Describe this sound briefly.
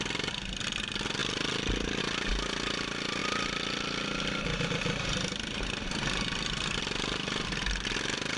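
GP-class racing lawn mower engine, governed at 3650 RPM, running hard without a break, with a thin whine that rises in pitch several times.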